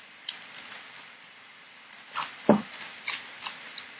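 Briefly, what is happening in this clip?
Foil trading-card pack wrappers crinkling and tearing as they are handled and opened, in scattered light crackles.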